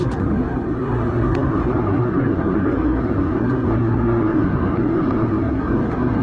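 Interior noise of a first-generation Honda Insight driven on track: its 1.0-litre three-cylinder engine running with tyre and wind noise, a steady, even drone. A couple of faint clicks come in the first two seconds.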